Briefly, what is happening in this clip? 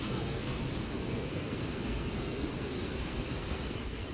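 A rocky mountain stream rushing beneath a wooden footbridge.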